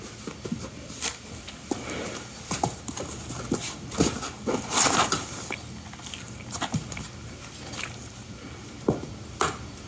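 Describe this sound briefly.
A cat moving about in a small cardboard pizza box: faint, scattered scrapes and rustles of cardboard.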